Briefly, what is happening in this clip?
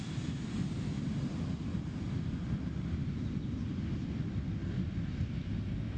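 Boeing 737-700's CFM56-7B turbofan engines at takeoff power during the takeoff roll and climb-out.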